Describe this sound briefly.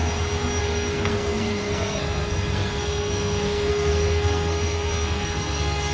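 Steady low mechanical hum with a faint high steady whine over it.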